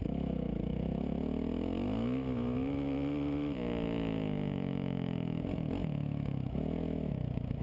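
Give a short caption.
Yamaha YZ450F dirt bike's four-stroke single-cylinder engine running as the bike is ridden, heard from a helmet-mounted camera.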